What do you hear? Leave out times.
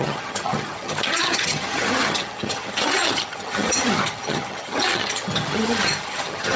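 Caver climbing a rope on a crawl chest ascender and hand ascender: irregular scraping and rustling of suit and gear against rope and rock, with sharp metal clinks from the hardware.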